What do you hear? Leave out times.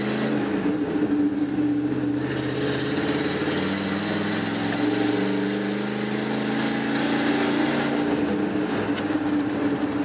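The 1994 Ford F-150's 5.0-litre V8 is heard from inside the cab as the truck pulls away through the gears.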